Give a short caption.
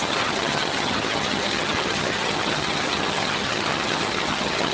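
Small waterfall and stream running over rocks: a steady, even rush of water.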